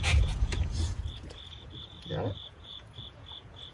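A boat motor's low rumble, with two knocks, dies away about half a second in as it is switched off with the key. Crickets then chirp steadily, about three chirps a second.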